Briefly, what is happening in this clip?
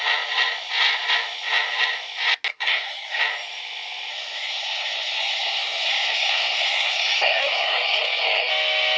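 DCC sound decoder in an HO-scale Rivarossi C&O 2-6-6-6 Allegheny model steam locomotive, playing through the model's small speaker. A steady steam hiss turns into exhaust chuffs that speed up as the engine gets under way.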